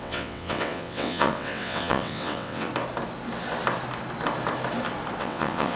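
A hand screwdriver drives a light switch's mounting screws into a plastic cut-in electrical box, making a run of small, irregular metal clicks and ticks.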